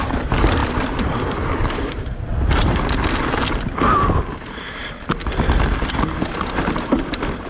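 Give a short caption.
Mountain bike ridden fast down a rough downhill trail: steady wind noise on the microphone, with constant rattling and frequent sharp knocks as the tyres hit rocks and roots.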